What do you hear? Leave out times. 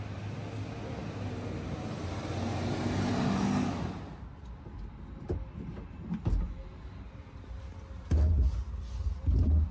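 Rear-mounted four-cylinder engine of a 1970 Alpine A110 1600S rally car.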